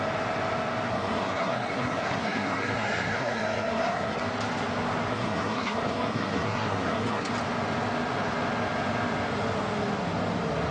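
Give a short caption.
John Deere 690 excavator's engine and hydraulics running steadily, heard from inside the cab.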